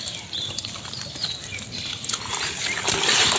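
Hands rustling and scraping through wet grass and leaf litter while grabbing a climbing perch on the ground, with a louder stretch of rustling about three seconds in.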